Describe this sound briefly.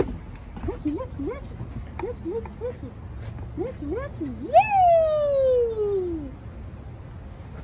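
A woman's wordless high-pitched calls to a puppy that is hard of hearing: a string of short rising squeaky sounds.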